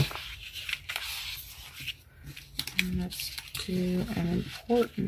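Paper rustling and crinkling with small sharp clicks as planner pages and a sticker sheet are handled and slid across a table. In the second half a woman's voice makes a few short wordless hums.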